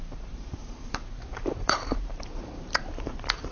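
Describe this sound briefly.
A man chewing a mouthful of Japanese rice topped with soy-marinated crab roe, close to the microphone: a steady run of irregular soft clicks and smacks of the mouth.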